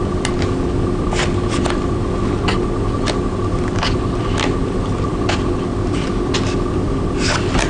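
Pages of a large hardback picture book being turned one after another, each turn a short crisp paper flick, about ten in all, over a faint steady hum.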